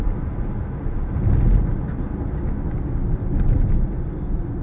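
Steady low rumble of a car driving on a snow-covered road, engine and tyre noise heard inside the cabin through a dashcam microphone.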